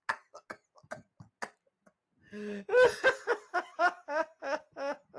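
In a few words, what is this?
laughter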